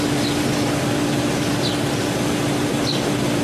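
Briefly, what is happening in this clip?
Steady outdoor ambience: a constant low motor hum over an even hiss.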